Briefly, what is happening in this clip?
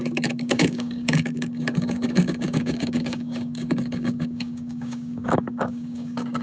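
Screwdriver turning screws into a plastic recoil starter housing on a small two-stroke trimmer engine: scattered small clicks and taps.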